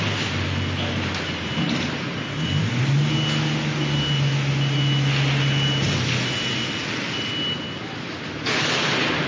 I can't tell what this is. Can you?
General construction noises.
This recording was made using a Sound Devices MixPre6ii and a stereo pair of FEL EM172 mics. Low cut on the SD which in basic mode is 80Hz (I think).
There is some processing to this recording to ‘normalize’ the levels and light EQ-ing.